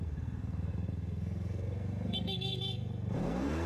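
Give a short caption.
Motorcycle engine running steadily on the move.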